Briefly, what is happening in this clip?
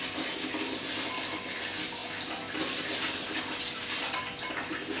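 Water spraying from a handheld hose spray (health faucet) onto a plastic AC filter mesh over a washbasin: a steady hiss of spray and splashing water.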